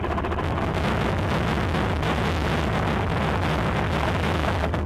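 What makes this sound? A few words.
jet ski engine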